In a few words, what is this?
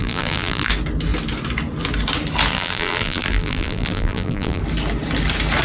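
paper wrapper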